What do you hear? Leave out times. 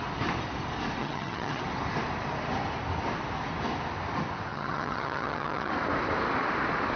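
Heritage steam train: coaches rolling along the track.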